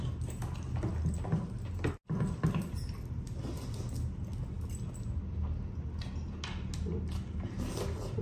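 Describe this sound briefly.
Close-miked eating sounds: chewing and lip smacking as rice and curry are eaten by hand, with the squish of fingers mixing rice on the plate and light clinks from metal rings and bracelets.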